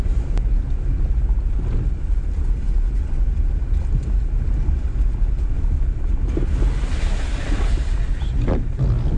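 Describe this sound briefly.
Jeep Gladiator Rubicon driving slowly over a rough dirt trail.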